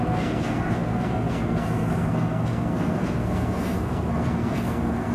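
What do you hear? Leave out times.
Electric train of the Tobu Sano Line running on the rails, heard from inside the front of the train: a steady rumble of wheels on track under a low motor hum.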